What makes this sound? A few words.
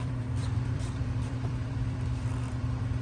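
hand tool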